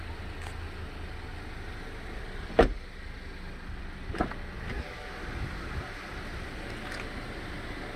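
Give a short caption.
A motor vehicle's engine running close by.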